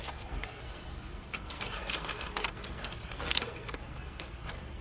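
Paper takeout bag rustling and crinkling in a few short, irregular rustles as it is held open, over a low steady car-cabin rumble.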